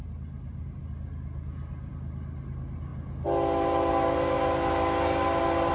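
Diesel freight locomotive's air horn sounding one long chord of several tones, starting about halfway through and lasting about three seconds: a long blast of the warning for the grade crossing. Under it, the steady low rumble of the approaching diesel locomotives.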